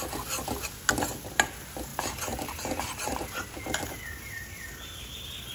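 Steel spoon scraping and knocking against a kadhai while stirring flour as it roasts in hot oil, with a light sizzle of frying. The scrapes come thick and fast, then thin out about four seconds in.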